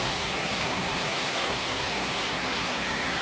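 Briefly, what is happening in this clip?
Shinkansen bullet train passing through a station at speed.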